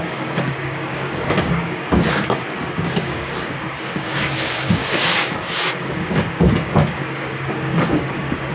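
Hands kneading a lump of marshmallow fondant on a metal worktop: scattered soft thumps as the dough is pressed and pushed down, with rubbing and sliding in between.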